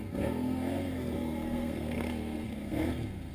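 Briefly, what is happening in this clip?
Can-Am Outlander XMR 1000R ATV's V-twin engine running at low trail speed in mud.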